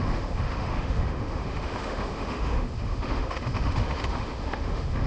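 Trek Slash 9.9 enduro mountain bike ridden fast downhill on a rough trail: a steady low rush of wind on the action camera's microphone, with many small clicks and rattles from the tyres, stones and drivetrain, more of them in the second half.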